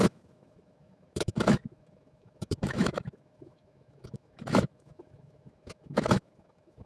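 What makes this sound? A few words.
sewing machine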